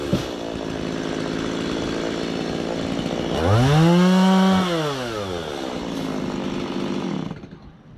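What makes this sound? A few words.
chainsaw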